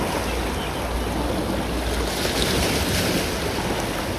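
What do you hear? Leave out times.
Sea surf washing on the shore.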